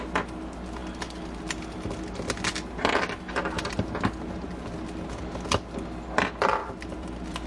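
Plastic clicks and clacks of a Yuxin Kylin V2M 3x3 speedcube being taken apart by hand, pieces pried and popped out of it at irregular intervals. Two brief scraping rustles come about two and a half seconds in and again near the end.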